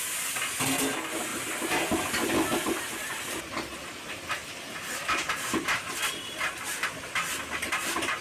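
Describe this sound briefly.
Raw potato grated by hand on a flat metal grater: a run of quick, rasping scrapes, one after another.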